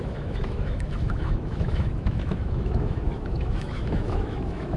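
Wind rumbling on the camera microphone, with choppy water lapping against a kayak.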